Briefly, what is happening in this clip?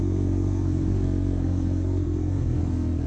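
Motorcycle engine running at a steady pitch.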